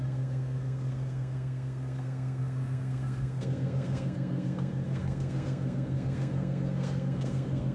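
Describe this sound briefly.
An engine running steadily at low speed, an even low hum whose pitch and level shift abruptly a few times.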